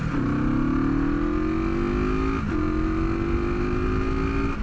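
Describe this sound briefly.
1973 Honda CB450's parallel-twin engine, on cheap aftermarket exhaust pipes, pulling hard as the bike accelerates away: the engine note climbs, drops briefly at each of three upshifts, and climbs again. Wind rumble on the bike-mounted microphone runs underneath.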